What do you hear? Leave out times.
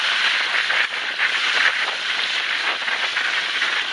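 Small wind-driven waves washing onto a sandy, shelly beach, mixed with wind on a phone's microphone. The low end has been cut by noise removal and a high-pass filter, leaving a thin, steady hiss.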